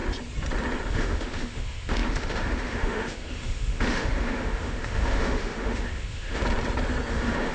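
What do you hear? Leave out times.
Mountain bike riding down a dirt singletrack: wind buffeting the microphone and tyres running over the trail.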